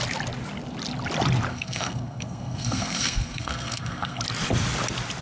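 A fishing kayak being handled on the water: scattered light knocks and clicks over a wash of water noise, with one louder burst just before the end.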